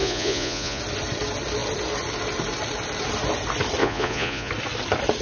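Kitchen faucet running, its stream splashing and drumming onto a thin copper grill mat in a stainless steel sink. A few clicks and rattles come near the end as the mat is moved.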